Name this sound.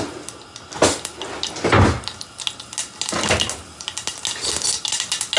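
mustard seeds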